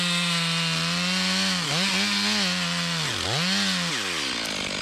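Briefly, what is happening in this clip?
Two-stroke chainsaw revved up and cutting wood in three long runs, its pitch dipping each time the chain bites, and dropping back to idle between the runs.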